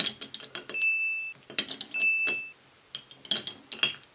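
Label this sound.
corkscrew and bottle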